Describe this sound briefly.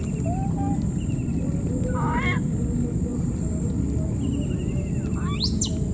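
Outdoor wetland ambience.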